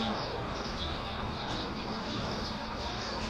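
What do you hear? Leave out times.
Birds chirping repeatedly in short, quick calls over a steady low background hum of outdoor noise.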